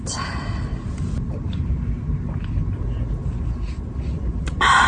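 Wind making a steady low rumble against the tent and microphone, with two brief higher hissing noises, one just after the start and one near the end.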